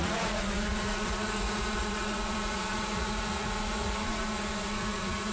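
DJI Mavic Air 2 quadcopter's motors and propellers spinning up, the whine rising in pitch under half a second in as it lifts off. It then hovers with a steady, even propeller whine.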